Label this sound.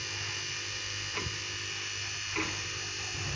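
frying oil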